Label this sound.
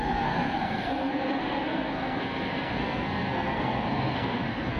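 train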